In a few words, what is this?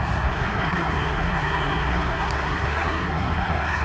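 tractor engine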